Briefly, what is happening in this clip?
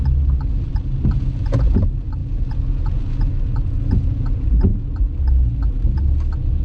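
Car cabin noise while driving slowly on a wet road and slowing to a stop: a steady low rumble with many scattered sharp taps.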